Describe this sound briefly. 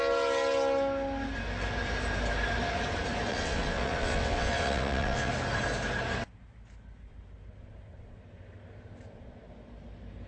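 Freight train passing.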